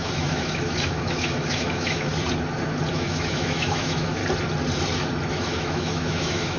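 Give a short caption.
Tap water running steadily into a stainless steel kitchen sink while a bowl is rinsed by hand.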